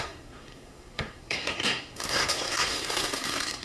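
Clear plastic parts bag crinkling and rustling as it is handled. There are a few short crackles and light knocks in the first half, then denser crinkling through the second half.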